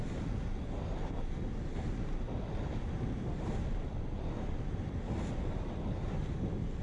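Wind buffeting an action-camera microphone on a pole moving at about 30 km/h, a steady low rushing roar.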